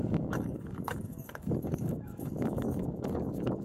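Footsteps and shuffling movement on parking-lot pavement beside a car, with many short knocks and rustling on the handheld microphone.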